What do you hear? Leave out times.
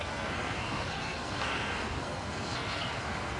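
Outdoor riverside ambience: birds chirping now and then over a steady background hiss.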